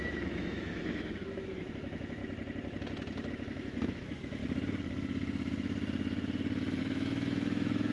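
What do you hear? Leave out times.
Motorcycle engine running while riding.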